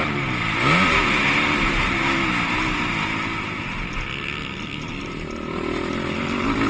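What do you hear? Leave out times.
MX2-class motocross bike engine heard from on board, revving hard and easing off again and again, its pitch climbing through each gear and falling as the throttle closes.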